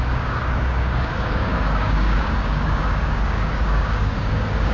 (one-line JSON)
{"title": "Poznan, Mateckiego street. city limits - field", "date": "2016-02-18 12:23:00", "description": "short stop on a nearby field. caws of a flock of crows reverberate here nicely. a turbo-propeller plane going astray. noisy street behind me. some construction close among the buildings. (sony d50)", "latitude": "52.46", "longitude": "16.90", "altitude": "97", "timezone": "Europe/Warsaw"}